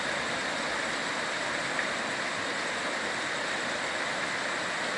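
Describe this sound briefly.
River water rushing steadily over rocky rapids in the Chalakudy River.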